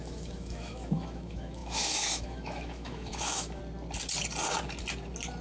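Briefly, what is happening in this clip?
A person slurping instant noodles and broth in short wet slurps.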